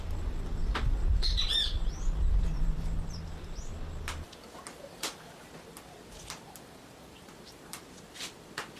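A bird chirps a quick run of rising-and-falling notes about one and a half seconds in, over a low rumble that cuts off suddenly about halfway through. After that only faint, scattered short ticks are heard.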